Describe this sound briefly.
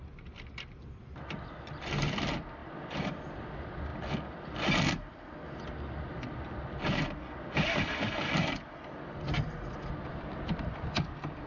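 Cordless drill-driver running in several short bursts against a solar-panel mounting bracket.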